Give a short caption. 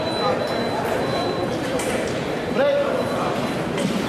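Many voices talking in a large, echoing hall, mixed with sharp taps and stamps from foil fencers' footwork and blade contact on the piste. A faint steady high tone runs through most of it.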